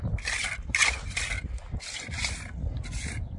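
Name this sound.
trowel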